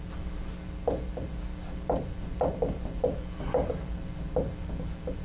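Dry-erase marker writing a word on a whiteboard: about ten short rubbing strokes, starting a little under a second in.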